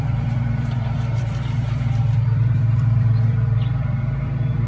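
Steady low hum of a running motor, holding one even pitch.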